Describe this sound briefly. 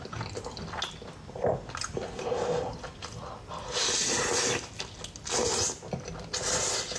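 Wet eating sounds of a man chewing and sucking saucy braised beef short rib off chopsticks: many short moist clicks and smacks with uneven louder bursts of slurping.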